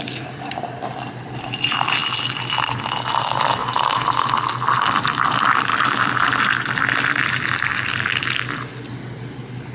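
Hot water poured in a steady stream into a ceramic mug over a tea bag, starting about one and a half seconds in and stopping near the end, its pitch rising as the mug fills.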